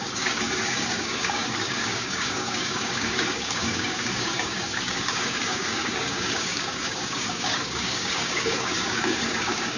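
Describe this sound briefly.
Water running steadily in a bathtub, splashing as a wet Shih Tzu is washed under it.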